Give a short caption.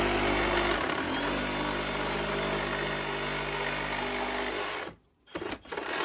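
Cordless reciprocating saw cutting through wooden wall boards.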